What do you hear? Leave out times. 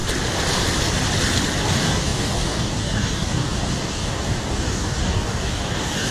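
Whitewater rushing and churning close around a kayak, with water and wind noise buffeting the microphone.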